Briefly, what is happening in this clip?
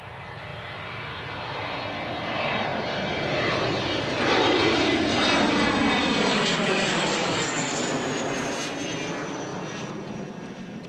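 Cessna Citation twin-engine business jet taking off and climbing past overhead.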